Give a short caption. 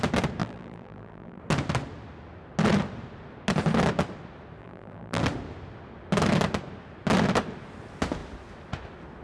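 Daytime aerial fireworks shells bursting overhead.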